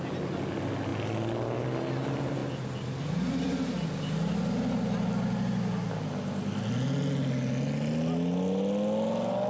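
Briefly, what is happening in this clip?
Sports cars driving past one after another, engines revving as they accelerate, with repeated rising sweeps in pitch as they pull through the gears.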